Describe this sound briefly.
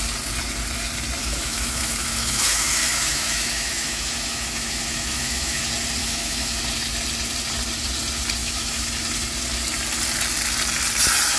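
Hot oil in a kadai sizzling steadily as batter-coated pumpkin flowers deep-fry into pakoras.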